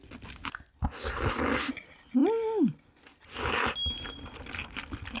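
A person eating and slurping with a close microphone. A noisy slurp comes about half a second in, then a hummed "mm", then a louder sip from a wooden bowl around three and a half seconds in. Wet chewing and lip-smacking clicks follow.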